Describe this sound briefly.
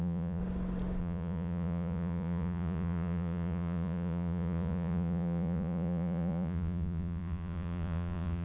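BMW M performance car engine driving past and accelerating.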